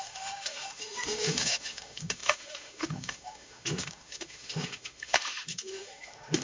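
Balls of dry red dirt crumbled by hand over a basin of water: gritty crunching and crackling as the clumps break, with pieces and dust dropping into the water in a run of plops about once a second.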